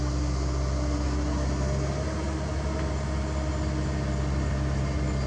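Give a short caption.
CAT 305.5E2 mini excavator's diesel engine running steadily under working load, with a steady hydraulic whine as the boom and bucket dig through wet dirt. A thin high whistle joins the whine late on.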